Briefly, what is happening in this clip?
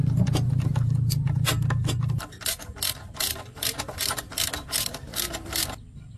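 Small generator engine running steadily.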